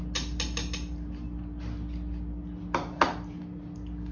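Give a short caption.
Metal chopsticks clicking against ceramic bowls and a plate while eating: scattered sharp clinks.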